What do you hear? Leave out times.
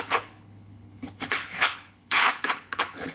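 Kitchen knife slicing a peeled cucumber into rounds on a plastic cutting board.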